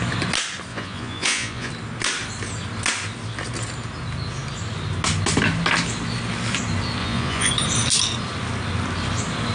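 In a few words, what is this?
fork parts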